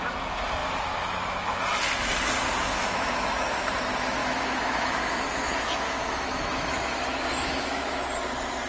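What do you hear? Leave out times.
Diesel engine of a tracked snow groomer running steadily as it works the snow.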